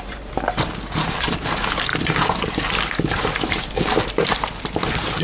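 Hands tossing pieces of brined cucumber through thick, wet chili seasoning in a bowl, making cucumber kimchi: irregular wet squelches and small crackles.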